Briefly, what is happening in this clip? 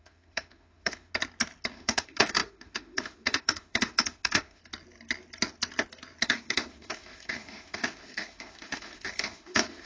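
Motorized bicycle's chain drive and engine kit making rapid, irregular clicking and clanking.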